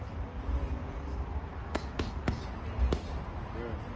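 Four punches from boxing gloves landing on a heavy bag: three quick strikes in about half a second, then a fourth just over half a second later, fitting a jab, cross, hook and left hook to the body. A low rumble runs underneath.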